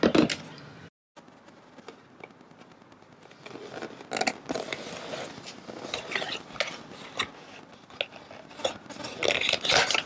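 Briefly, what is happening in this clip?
White cardboard cake box being handled and opened: card and paper rustling and crinkling.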